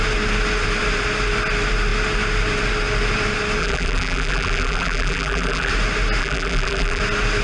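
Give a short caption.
Snowmobile engine running at a steady cruising speed, a constant drone that drifts slightly in pitch over a steady rushing noise of wind and track.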